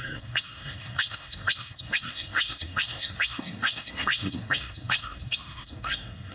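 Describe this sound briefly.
Baby macaque crying.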